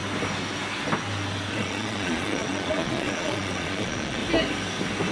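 Inside the cabin of an IMOCA 60 racing yacht under way: the hull rushes steadily through the water over a low, steady hum. Two single knocks come through the hull, one just over half a second in and another near the end.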